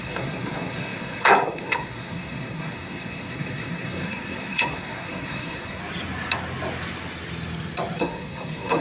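Adjustable steel spanner clinking on a nut at a thresher's shaft bearing as it is fitted and turned: a few sharp metallic clicks at irregular intervals, the loudest about a second in.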